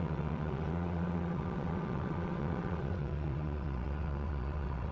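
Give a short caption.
International Harvester 1486 tractor's six-cylinder turbo diesel running steadily at working revs, heard from inside the cab.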